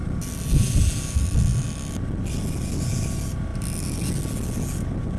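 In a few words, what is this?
fishing reel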